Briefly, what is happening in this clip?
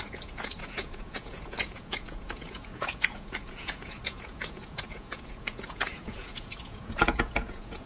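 Close-miked chewing of soft, sticky glutinous rice cake (chapssaltteok) with cream filling: a steady run of small wet mouth clicks and smacks.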